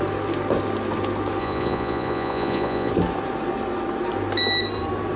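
Beaten egg and cream mixture sizzling and bubbling in melted butter in a nonstick pan, a steady frying sound over a constant electrical hum from the induction cooktop. A couple of light clicks and a short high beep about four and a half seconds in.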